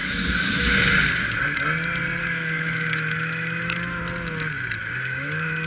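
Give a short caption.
Yamaha Apex snowmobile's four-stroke four-cylinder engine: running at speed with loud wind and track noise.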